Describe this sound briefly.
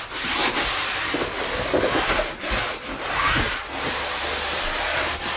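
Damp cloth wiping and rubbing over the PVC hull of an inflatable boat in irregular strokes, with occasional short squeaks of cloth on vinyl.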